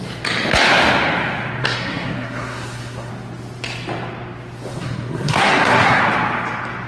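Hockey pucks being shot and striking in an ice rink: about six sharp cracks and thuds, the loudest about a second in and again past the middle. Each one rings out in a long echo over a steady low hum.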